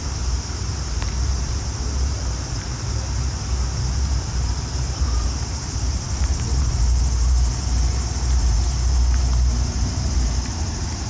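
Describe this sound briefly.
Outdoor ambience: insects droning in a steady high, even band over a low, unsteady rumble.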